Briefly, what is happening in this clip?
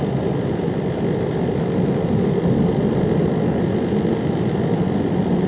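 Ilyushin Il-80 (Il-86VKP) airborne command post's four Kuznetsov NK-86 turbofans at climb power after takeoff.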